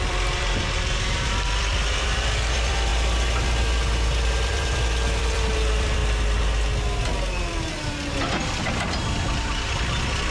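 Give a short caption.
TCM forklift engine running, with a heavy low rumble and a pitch that rises and falls again and again as the forklift moves the trailer.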